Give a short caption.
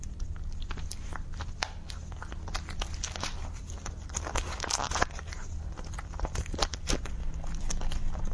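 Close-miked eating: biting and chewing a chocolate-coated cake, with small crunches and mouth clicks and the plastic wrapper crinkling as the chocolate is picked and gnawed off it, over a steady low hum.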